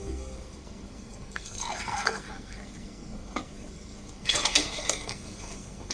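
Steel ladle stirring watery curry and rice in a pressure cooker: the liquid sloshes in two short bouts, the second louder, with a couple of light clicks of the ladle against the pot.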